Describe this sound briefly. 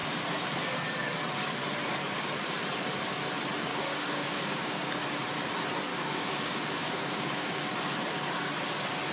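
Fully automatic soft-pack facial tissue packaging machine running: a steady, even mechanical noise with a few faint steady hums in it.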